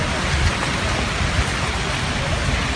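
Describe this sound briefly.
Steady rain falling, with a few faint ticks of single drops.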